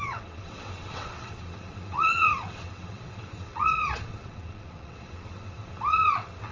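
Kitten meowing four times. Each meow is a short, high-pitched call that rises and falls.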